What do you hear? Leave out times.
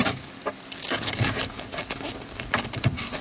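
Close handling noise of stiff wire being worked through a wine cork by hand: irregular small metallic clicks, scrapes and rustles.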